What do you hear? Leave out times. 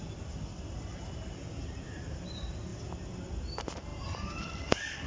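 Small brass ball-valve parts being handled and fitted together by hand: four sharp metallic clicks.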